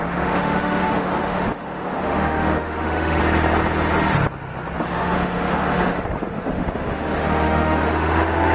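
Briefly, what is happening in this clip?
Motorcycle engine running while riding, its note dropping and climbing several times as the throttle eases off and opens again through the bends. This runs over a steady rush of road and wind noise.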